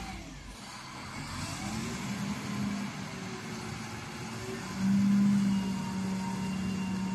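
XCMG ZL50GN wheel loader's diesel engine working under load while it carries and lifts a full bucket of sand. The engine note is steady, then gets louder for about a second about four and a half seconds in as the bucket is raised.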